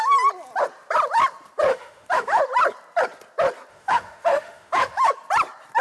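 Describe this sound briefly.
Young German shepherd barking steadily at the helper during protection-work agitation.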